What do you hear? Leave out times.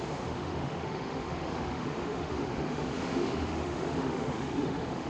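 A Tokyo Metro Tozai Line subway train pulling into an underground station platform: a steady rushing rumble of wheels and running gear as it slows alongside the platform doors, with no distinct squeal.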